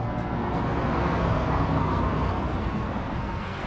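A vehicle engine running steadily, a continuous low rumble under an even rushing noise.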